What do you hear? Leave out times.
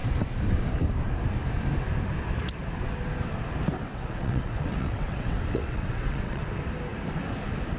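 Steady low rumble of wind buffeting the camera microphone over open water.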